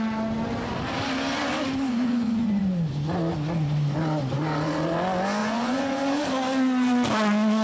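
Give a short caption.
Osella PA9/90 sports-prototype race car engine revving hard.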